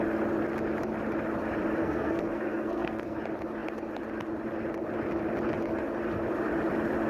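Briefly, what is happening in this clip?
Kawasaki personal watercraft running at a steady cruising speed: an even engine drone over the hiss of water rushing past the hull.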